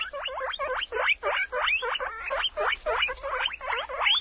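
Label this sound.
farm animals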